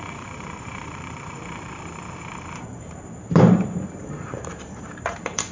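One heavy knock about three and a half seconds in as the wiper motor is knocked against the tabletop, then a few light clicks from handling the multimeter and test leads.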